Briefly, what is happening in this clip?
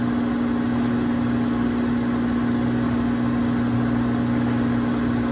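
Microwave oven running with a steady hum while heating a cup of water and vinegar.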